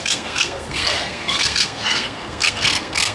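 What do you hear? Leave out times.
Caged parrots squawking and screeching: harsh, rasping calls in rapid clusters, broken by short pauses.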